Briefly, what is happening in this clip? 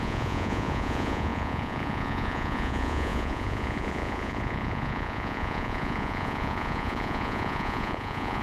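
Scania diesel engine of a Busscar Panorámico DD double-decker coach running at low speed as the coach moves slowly past and away, a steady low rumble.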